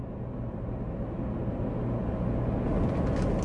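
Car engine and road noise heard from inside the cabin, growing steadily louder as the car pulls away and gathers speed.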